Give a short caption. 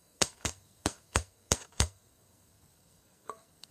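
Old loudspeaker driver clicking as a 9-volt battery is tapped on and off its terminals, each contact jolting the cone.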